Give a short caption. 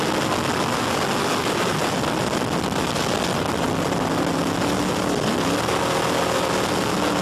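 Dirt-track Crate Sportsman race car's crate engine at racing speed, heard from inside the cockpit.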